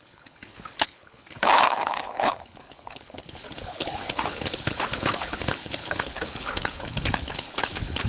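Paintball markers firing: from about three and a half seconds in, a rapid, irregular string of sharp pops. A brief loud burst comes near one and a half seconds in.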